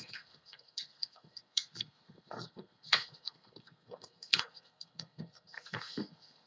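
Hands handling paper and felt-tip markers on a tabletop: scattered light clicks and taps with short paper rustles, the sharpest clicks about three and four and a half seconds in and a longer rustle around six seconds.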